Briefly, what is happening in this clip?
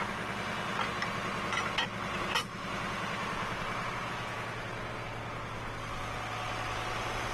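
International Harvester tractor's diesel engine running.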